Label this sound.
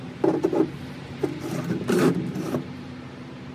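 rubbing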